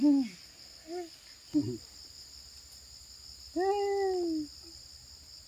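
Crickets chirring steadily in the background, under a few short pitched calls that rise and fall; the longest and loudest comes about four seconds in.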